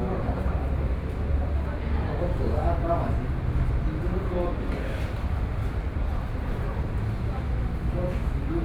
Outside the library, Binaural recordings, Zoom H4n+ Soundman OKM II ( SoundMap2014016 -18)